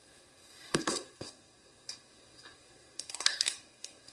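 Metal cookie scoop clicking and scraping as batter is scooped and released onto a parchment-lined sheet pan: a few soft clicks about a second in and a short cluster around three and a half seconds in.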